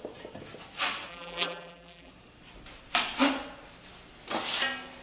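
Drywall knife scraping wet joint compound off around newly set bullnose corner bead, in several short strokes about a second apart.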